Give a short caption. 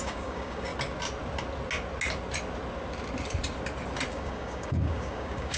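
Scattered light metallic clicks and taps, about a dozen, as the trigger, safety and lower tang of a Marlin lever-action rifle are worked and lined up in the receiver.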